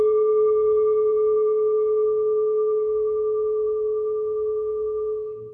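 A single struck bell tone ringing on, a steady low note with fainter higher overtones, slowly dying away and fading out near the end.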